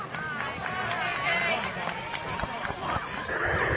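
Several people's voices overlapping outdoors, calling out and chattering, with no single clear speaker, from players and spectators around a baseball field.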